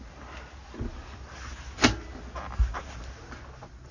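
Rustling and movement inside a truck cab as a phone camera is carried around, with a sharp click about two seconds in and a softer knock shortly after, over a low steady rumble.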